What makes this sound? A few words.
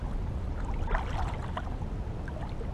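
water lapping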